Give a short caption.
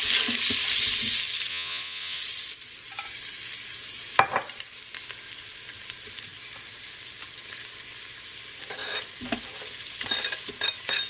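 Onions and vegetables sizzling in hot oil in the steel inner pot of an Instant Pot, stirred with a silicone spoon that knocks and scrapes against the pot.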